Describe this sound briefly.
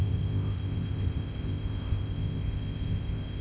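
Freight cars of a slow CSX mixed freight train rolling past with a steady low rumble of wheels on rail.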